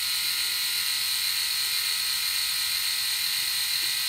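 Phisco RMS8112 rotary electric shaver running with its three heads spinning, a steady motor hum with a constant high tone.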